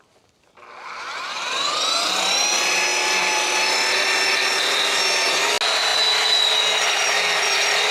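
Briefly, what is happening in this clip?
A handheld electric power tool, most likely a sander, is working the rough black walnut mantel board.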